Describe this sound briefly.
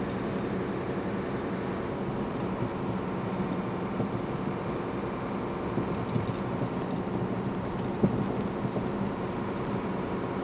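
Inside a vehicle's cabin while driving on a wet road: a steady engine hum over tyre and road noise, with a few short ticks and knocks.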